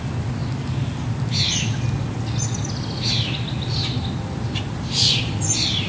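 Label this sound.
bird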